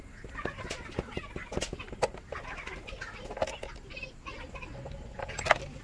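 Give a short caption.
Scattered light clicks and taps of hand tools and wires being worked on a wooden meter board.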